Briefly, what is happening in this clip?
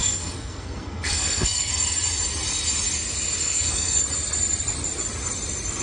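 Freight train wagons rolling past on the rails.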